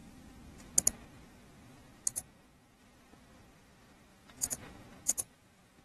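Four computer mouse clicks, each a quick double tick of button press and release, spread out between near silence.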